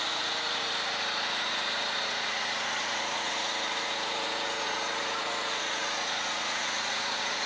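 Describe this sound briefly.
Pressure washer running an MTM PF22 foam cannon, spraying soap foam: a steady motor hum under the hiss of the spray.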